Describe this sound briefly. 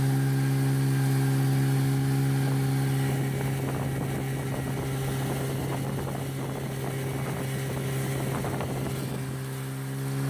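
Golfstream (Parsun) T8BM 8 hp two-stroke outboard motor running steadily, pushing an inflatable boat at cruising speed.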